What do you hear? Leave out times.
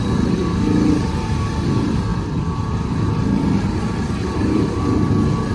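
Electric carpet-cleaning floor machine running steadily on carpet, a continuous motor hum with a faint steady whine.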